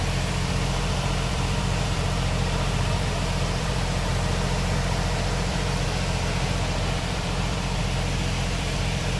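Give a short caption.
Heavy machine engine idling steadily, a low, even hum that never changes speed.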